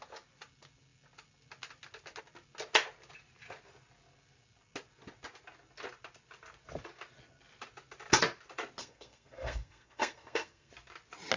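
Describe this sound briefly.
A toy foam-dart blaster and darts being handled close to the microphone.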